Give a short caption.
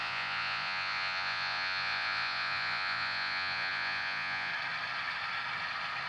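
HO-scale model freight cars rolling past on the track.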